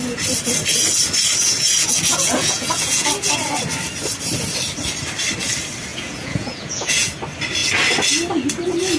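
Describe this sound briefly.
Chickens in the yard.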